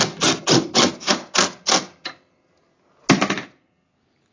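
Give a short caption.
Hands refitting plastic and metal parts on a Toro TimeMaster walk-behind mower.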